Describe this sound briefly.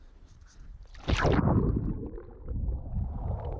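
Lake water heard through a camera held underwater.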